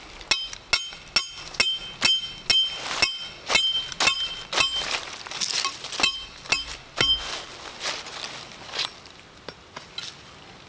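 Steel trap stake being hammered into soft ground with the striking head of a Groundhog trapping tool: sharp, ringing metal-on-metal blows about two a second, stopping for a few seconds near the end before the blows resume.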